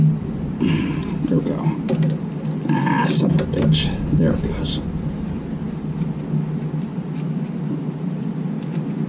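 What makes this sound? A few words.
metal clamps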